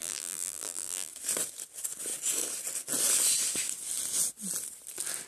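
A crinkly soap wrapper and folded clothes rustling as the wrapper is pushed in among them: irregular small crackles and clicks.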